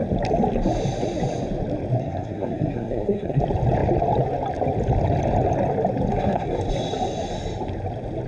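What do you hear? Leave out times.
Scuba regulator breathing heard muffled underwater.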